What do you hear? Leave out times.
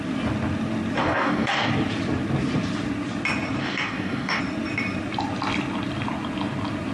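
Tea poured from a pot through a metal mesh strainer into a glass mug.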